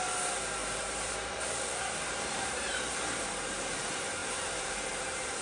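Air-fed gravity spray gun hissing steadily as it sprays car paint onto a body panel.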